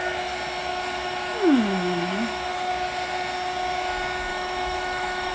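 Handheld craft heat gun running steadily, its fan blowing hot air with a constant hum and whoosh to dry a fresh coat of paint.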